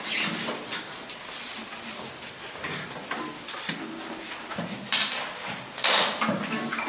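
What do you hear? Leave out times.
Handling noise from a handheld camcorder being moved about: scattered rustles and light knocks.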